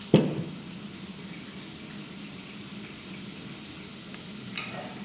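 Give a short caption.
Potatoes shallow-frying in melted butter in a pot, a steady sizzle.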